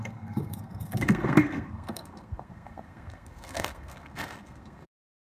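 Keys clinking and a door lock and metal lever handle clicking as a door is unlocked and opened, followed by a couple of short rustles near the end. The sound cuts off abruptly about five seconds in.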